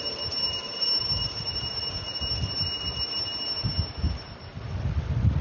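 Altar bells ringing at the elevation of the consecrated host: a bright, steady ring of several high tones that fades out about three and a half to four and a half seconds in.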